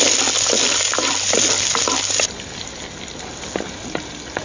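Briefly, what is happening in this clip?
Shallots and garlic cloves sizzling in hot oil in a pot, with the ladle clicking and scraping against the pot as they are stirred.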